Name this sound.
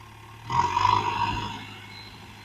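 backhoe engine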